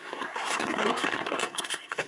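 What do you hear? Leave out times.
Camera handling noise: rustling and a dense run of clicks and knocks as a handheld camera is picked up and moved in close to a plate.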